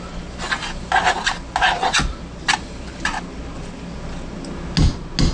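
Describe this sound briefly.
A utensil scraping and tapping against a stainless steel saucepan.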